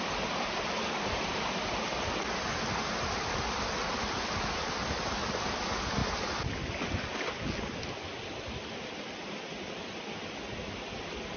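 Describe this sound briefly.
Rushing water of a mountain river cascading over rocks into pools.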